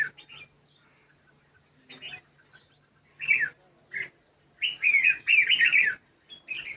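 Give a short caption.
Red-whiskered bulbuls calling.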